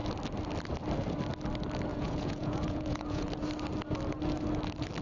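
Electric multiple unit (EMU) local train running at speed, heard from its open doorway: a loud, steady rush of wind and track noise with a steady hum running through it and many short clicks.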